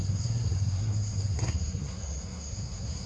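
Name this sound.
insects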